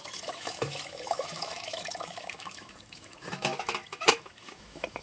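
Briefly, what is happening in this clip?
Liquid splashing and dripping as curds are handled in plastic cheese-mould baskets, with irregular sharp knocks of plastic and metal trays.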